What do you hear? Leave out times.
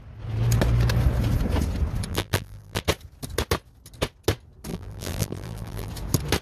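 Hand staple gun firing staples one after another, fastening mat material to a wooden board: many sharp metal snaps in irregular clusters.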